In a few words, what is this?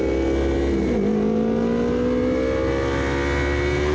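motorcycle engine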